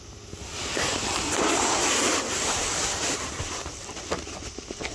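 Rustling and scuffing noise with scattered clicks, starting about half a second in, with one sharp click soon after, then slowly dying down.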